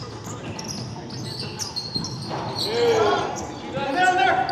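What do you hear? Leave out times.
Basketball bouncing on a hardwood gym floor with repeated sharp knocks, amid players' voices calling out, echoing in a large gymnasium.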